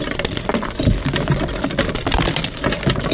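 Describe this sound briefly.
Dry reformed gym chalk being crushed and crumbled by hand: irregular crunching and crackling as hard pieces break apart.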